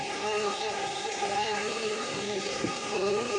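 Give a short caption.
Cordless vacuum cleaner running at a steady pitch: a high motor whine over rushing air.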